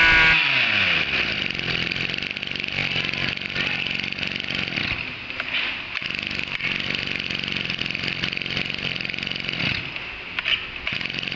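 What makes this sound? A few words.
brush cutter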